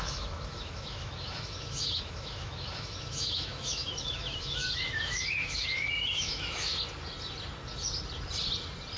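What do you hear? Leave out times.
Many small birds chirping and twittering over a steady low rumble.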